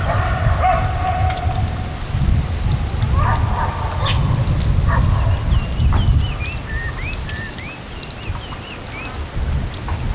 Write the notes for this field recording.
In the valley area, Bird call, Dog barking, traffic sound, Zoom H2n MS+XY